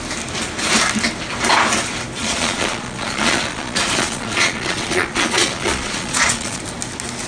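A cat's paws stepping on styrofoam packing and cardboard in an open box: faint, scattered scuffs and rustles.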